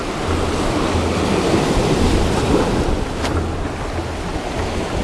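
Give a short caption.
Sea surf breaking and washing over shoreline rocks, with wind buffeting the microphone.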